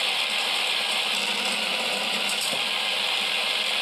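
Motorised toy roller coaster built from clamping bricks running: its Power Functions motor drives the ride while the cars rattle along the plastic track, a steady whirring clatter.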